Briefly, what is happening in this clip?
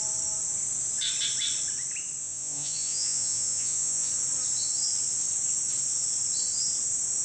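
A steady, high-pitched insect chorus drones without a break.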